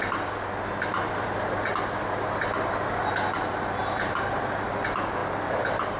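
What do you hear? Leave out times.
Class 86 AC electric locomotive standing with power on, giving a steady low electrical hum.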